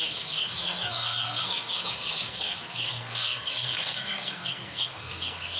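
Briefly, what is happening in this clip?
Outdoor wildlife chirring.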